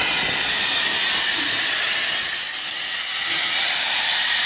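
NSW C32 class steam locomotive 3237 letting off a loud, steady hiss of steam.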